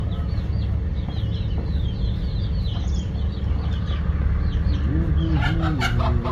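Small birds twittering in quick high chirps for the first few seconds, then a chicken clucking from about five seconds in, over a steady low background noise.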